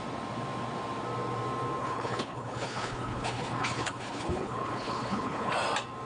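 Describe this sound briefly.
Steady hum of running machinery with a high, even whine, broken by a few short clicks and knocks.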